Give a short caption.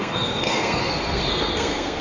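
Squash ball being played.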